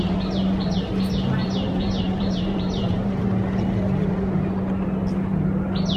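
A bird calling with a fast series of short, high, falling chirps, about four a second; it stops about two and a half seconds in and starts again near the end. A steady low hum runs underneath.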